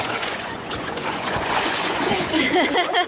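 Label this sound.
water splash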